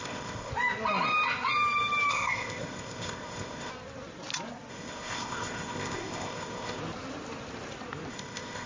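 A rooster crows once, about half a second in, a held call that rises at the start and drops away at the end, over a steady buzz of insects. A single sharp click comes about four seconds in.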